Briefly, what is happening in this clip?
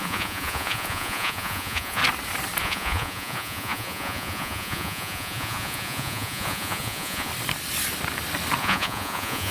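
Wind rushing over the microphone and tyres hissing on a wet road from a Yamaha motorcycle cruising at speed, its engine running steadily underneath, with a few brief knocks.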